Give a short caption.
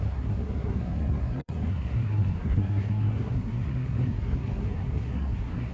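Steady road noise inside a moving car: tyre and engine rumble from the highway onto a bridge deck.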